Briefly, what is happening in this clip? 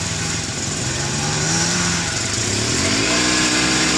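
Snowmobile engine running.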